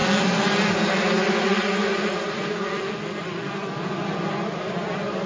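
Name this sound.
motorcycle engine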